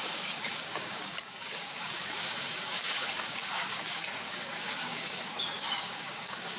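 Outdoor ambience on a leaf-littered forest floor, with a sharp click about one and a half seconds in, a brief rustle-like burst about three seconds in, and a short high chirp that drops in pitch a little after five seconds.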